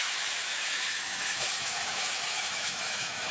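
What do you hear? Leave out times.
Steady loud hiss of steam blowing from the open cylinder cocks of the John Molson, a 1971 replica of an 1848 2-2-2 steam locomotive.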